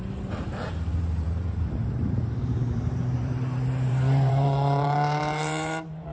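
Car engine accelerating hard, its note rising steadily for about three seconds, then dropping off sharply near the end.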